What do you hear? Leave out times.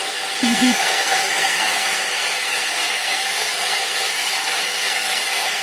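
Thermomix TM6 running at speed 8, its blade whirring steadily as it mixes a thin coconut-milk crêpe batter.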